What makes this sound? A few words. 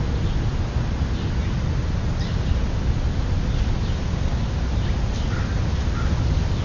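outdoor ambience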